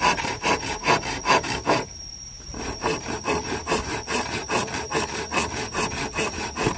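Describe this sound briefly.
A hand tool worked back and forth on wood or bamboo in fast, even strokes, sawing or rasping, with a few abrupt breaks where the sound cuts out and resumes.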